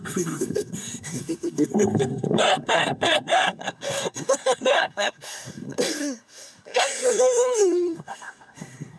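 People laughing in quick bursts, then several short rising-and-falling shrieks and one long shriek about six and a half seconds in that falls in pitch.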